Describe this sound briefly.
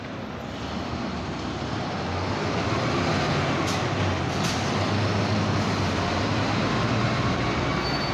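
Diesel city buses running as they pull through the terminal, a steady engine drone.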